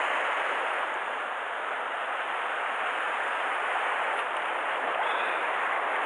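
Sea surf washing and churning against the rocky shore below, a steady rushing.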